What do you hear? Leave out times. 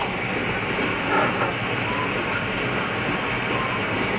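Stone grist mill running: its belt drive and pulleys spinning with a steady, loud mechanical clatter and rattle, with a few louder knocks.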